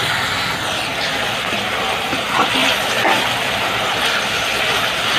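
Chopped onions frying in oil in a metal wok, a steady sizzle, with a metal spoon stirring and scraping through them and knocking against the pan a few times, loudest nearly three and a half seconds in. The onions are being sautéed until they brown.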